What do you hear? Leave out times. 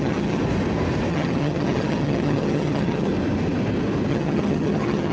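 Covered hopper cars of a freight train rolling past, a steady, loud noise of steel wheels running on the rails with the rattle of the cars.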